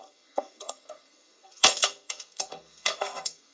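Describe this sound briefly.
Steel spanners clinking against each other and against a bolt's nut as a spanner is fitted and handled.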